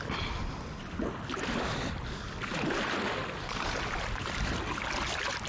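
Shallow river water splashing and sloshing as a fish is dropped into a keepnet at the water's edge, then hands are rinsed in the water. The splashing swells about halfway through and comes in uneven surges near the end.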